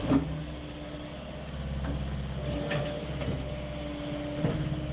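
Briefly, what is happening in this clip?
JCB 86C-1 midi excavator's diesel engine running steadily.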